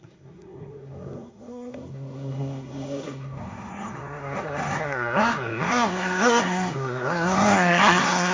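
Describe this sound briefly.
Nitro RC truck's small two-stroke glow engine revving up and down as the truck is driven, its pitch rising and falling with each burst of throttle.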